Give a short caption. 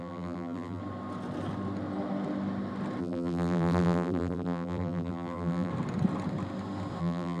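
Doppelmayr detachable chairlift in motion: the haul rope and chair running over tower sheave wheels with a rumble and repeated clacking.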